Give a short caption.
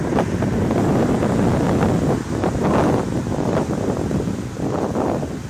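Wind buffeting the microphone in gusts, a loud low rumble over a wide river.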